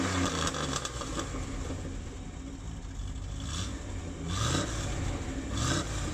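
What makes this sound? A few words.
car exhaust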